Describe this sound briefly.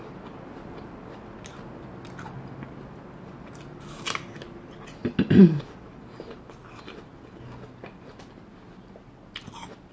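A person biting and chewing a crisp raw apple slice close to the microphone, with scattered crunches and mouth clicks.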